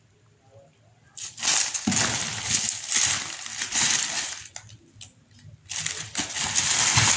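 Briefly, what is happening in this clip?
Plastic packaging, zip-lock bags and a poly mailer, crinkling and rustling as it is handled. It comes in two long stretches, with a short pause between them.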